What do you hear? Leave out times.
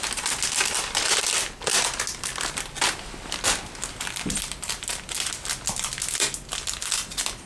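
Thin plastic film crinkling and rustling as it is handled, in short irregular bouts with light sharp ticks: the film and packaging of a glass screen protector.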